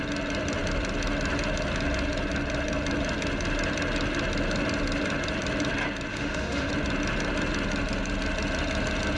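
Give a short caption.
Garden tractor engine running steadily at low speed, heard close up.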